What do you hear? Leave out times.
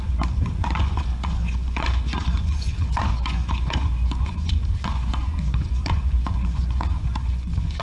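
Paddleball rally: a rubber ball is struck by solid paddles and hits a concrete wall, giving sharp, irregular knocks.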